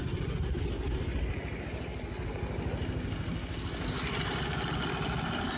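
A motor vehicle's engine running with a steady low pulse. A rushing noise swells about three and a half seconds in, and the sound fades away near the end.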